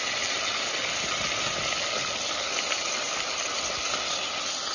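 Chopped onion, garlic and jalapeño frying in olive oil on medium heat, with freshly added okra: a steady sizzle with light crackling.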